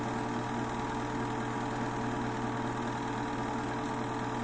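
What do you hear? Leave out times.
Film projector running: a steady, even mechanical hum and whirr of its motor and film transport that holds unchanged throughout.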